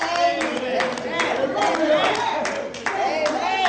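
A woman singing into a microphone, her voice gliding and held on long notes, with hands clapping along about two to three times a second.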